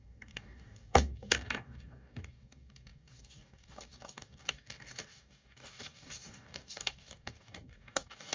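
A sharp click about half a second in, then paper and plastic rustling and crinkling as a paper sheet is handled and slipped into a clear plastic binder envelope.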